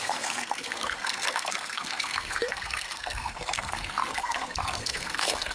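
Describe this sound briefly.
Running river water, a steady trickle dotted with many small ticks and splashes.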